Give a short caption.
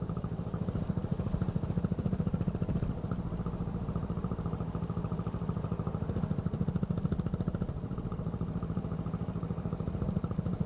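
Yamaha SR400 single-cylinder engine through a Goods tapered cone slip-on muffler, running steadily at low revs.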